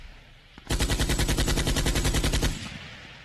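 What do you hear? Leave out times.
Kalashnikov assault rifle firing on full automatic: a short burst.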